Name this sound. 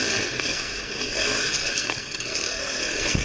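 dirt bike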